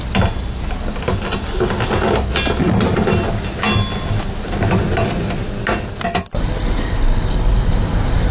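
Metal face-plate of a Vestax PMC-03A DJ mixer being fitted back over the fader and knob shafts by hand: light metallic clicks, taps and scrapes, the two sharpest just before four seconds and about six seconds in, the first with a brief ring.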